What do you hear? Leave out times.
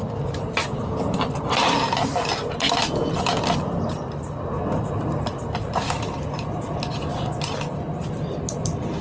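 Metal alligator clips and their wires being handled and set down on wooden boards: scattered clicks and light metallic clinks.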